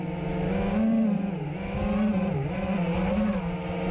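A five-inch FPV racing quadcopter's brushless motors (Hypetrain 2450kv) spinning DAL Cyclone T5050C tri-blade props: a steady buzzing whine whose pitch dips and rises several times with throttle changes as it flies low.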